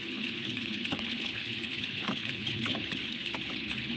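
Hail storm: a steady hiss of falling hail with frequent sharp ticks of hailstones striking.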